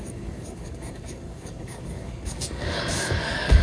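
Pencil writing on a printed paper sheet, a faint scratching that starts about halfway through.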